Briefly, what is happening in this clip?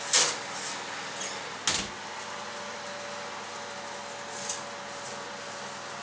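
A built-in oven door is opened, a metal tart tin is set on the oven shelf and the door is shut. There are a handful of knocks and clanks.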